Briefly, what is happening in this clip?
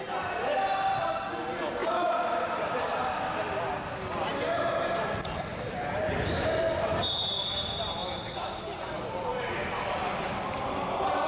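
Indistinct voices echoing in a large gymnasium, with a basketball bouncing and short sneaker squeaks on the hardwood court.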